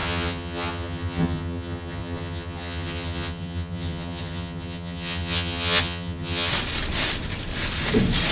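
Bubble wrap and thin plastic wrapping crinkling and rustling as a camera lens is unwrapped by hand. The crackles are irregular, with the loudest about six seconds in.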